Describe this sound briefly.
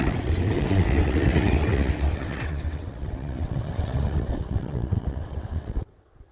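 Class 5600 electric freight locomotive sounding a few short horn toots as it approaches.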